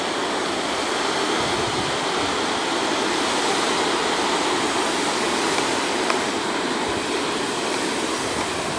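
Sea surf breaking over shore rocks: a steady rushing wash.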